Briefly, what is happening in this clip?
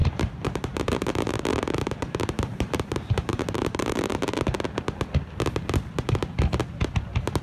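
Fireworks display: a dense, continuous barrage of aerial shell bursts and bangs.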